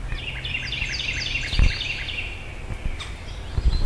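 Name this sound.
bird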